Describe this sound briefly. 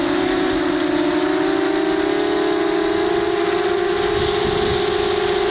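Brushless motors and 5-inch bullnose propellers of a ZMR racing quadcopter, droning steadily in flight as heard from the onboard camera. The pitch dips a little early on.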